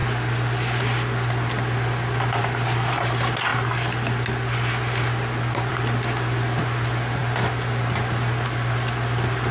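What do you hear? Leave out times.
A steady low hum.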